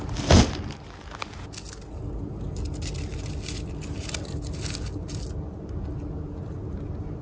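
Chipmunk tearing and nibbling a scrap of paper, with a run of quick crinkles and small tearing sounds through the middle seconds. A louder thump comes just over half a second in.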